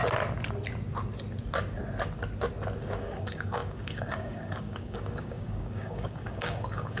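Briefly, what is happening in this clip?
Close-miked chewing of crisp raw green papaya salad.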